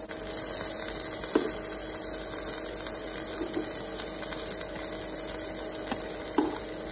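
Flour-coated chicken pieces sizzling steadily as they sear in butter and olive oil in a frying pan, with a few light clicks of metal tongs turning them.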